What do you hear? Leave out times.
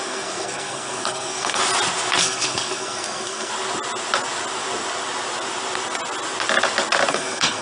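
Soft scuffs and sharp clicks of a cat wrestling and biting a fabric slipper on carpet.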